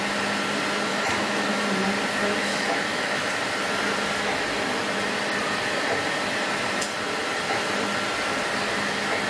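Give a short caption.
Steady whooshing background noise, like a fan or air handler running, with a faint steady hum and a couple of light clicks.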